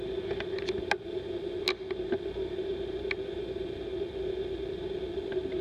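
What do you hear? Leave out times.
Airbus A320neo's Pratt & Whitney geared turbofan engines.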